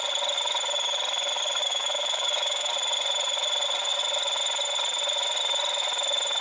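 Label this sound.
milling machine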